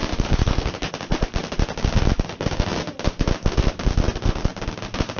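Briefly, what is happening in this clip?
Ground fountain firework spraying sparks, with a dense, fast run of crackling pops that does not let up.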